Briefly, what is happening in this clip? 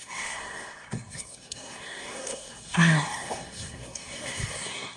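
Gloved hands digging and rummaging through loose garden soil to lift sweet potatoes.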